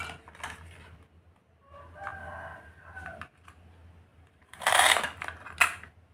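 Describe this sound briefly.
Plastic toy food being handled.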